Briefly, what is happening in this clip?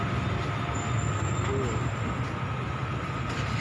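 Steady, fairly loud background rumble with a low hum and a faint steady high tone, unbroken and without distinct knocks.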